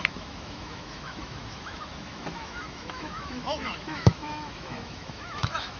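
A football struck hard once for a corner kick, a sharp thump a little past halfway, with a second, softer thump near the end. Players' short shouts sound around it.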